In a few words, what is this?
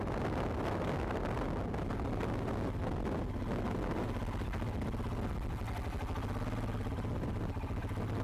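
motorcycle engine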